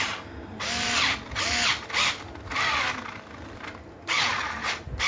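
Small cordless electric screwdriver running in a series of short bursts, its motor spinning up and stopping again several times, with the clutch set to its highest, no-slip setting.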